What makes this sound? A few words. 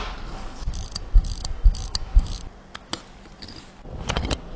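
watch repair tools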